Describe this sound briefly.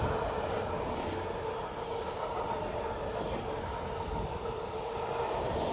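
Loaded container flat wagons of an intermodal freight train rolling past at close range.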